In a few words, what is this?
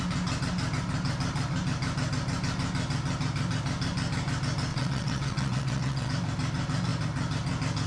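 motorcycle engine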